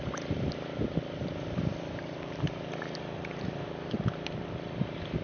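A motor engine droning steadily in the background, with irregular low splashes and sloshes of water as a fish is worked out of a cast net.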